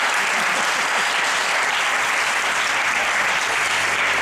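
A roomful of people applauding, dense and steady.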